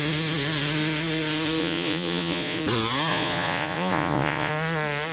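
Yamaha YZ250 two-stroke single-cylinder motocross engine, bored out to 300cc with an Athena kit, running hard under load. It holds a steady high pitch, breaks off abruptly about two and a half seconds in, and then revs up and down repeatedly as the bike is ridden on the track.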